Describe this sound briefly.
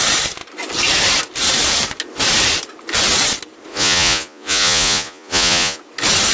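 Brother Profile 585 knitting machine carriage, coupled to a KR580 ribber carriage, pushed back and forth across both needle beds knitting 1x1 rib, with a rasping slide on each row. The first few passes are slower and further apart.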